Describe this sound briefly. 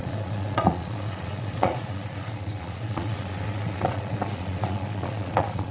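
Paneer cubes in onion-tomato masala sizzling in a non-stick frying pan while they are stirred.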